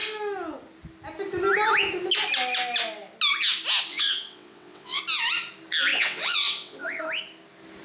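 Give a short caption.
Indian ringneck parakeet squawking and chattering in loud bursts: rapid harsh rasping calls mixed with rising and falling whistles, broken by short pauses.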